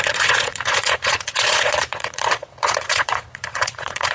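Plastic candy wrapper crinkling and crackling as fingers tear it open: rapid irregular crackles with short pauses, thinning out toward the end.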